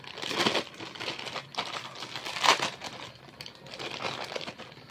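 Clear plastic packaging bag crinkling as it is handled and opened, in irregular crackles, the loudest a little past the middle.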